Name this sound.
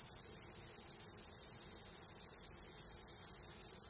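insects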